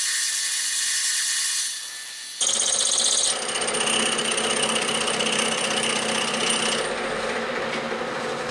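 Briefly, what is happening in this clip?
Milling machine running.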